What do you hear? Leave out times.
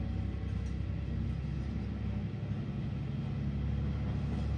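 Diesel railcar engine running under power, heard from the driver's cab as the train works up the switchback grade.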